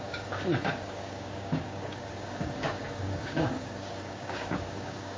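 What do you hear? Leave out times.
Eggs frying in bubbling butter in a pan, sizzling steadily, while a spatula scrapes and knocks against the pan many times.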